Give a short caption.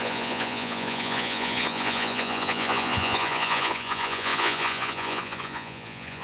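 Small tracked bomb-disposal robot driving over gravel, its rubber tracks crunching the stones.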